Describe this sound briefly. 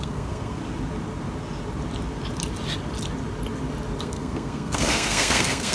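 Close-up eating sounds in a small room.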